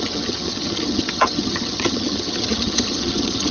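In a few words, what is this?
hand tool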